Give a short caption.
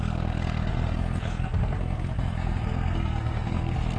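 Boat outboard motor starting up.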